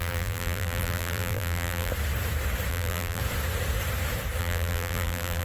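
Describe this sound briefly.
Loud, steady rush of fast-flowing water in heavy monsoon flow, with a low rumble underneath.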